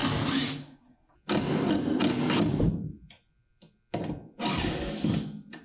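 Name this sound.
power drill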